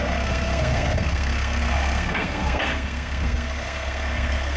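JLG telehandler engine idling steadily. Two brief sharp sounds come a little after two seconds in, about half a second apart.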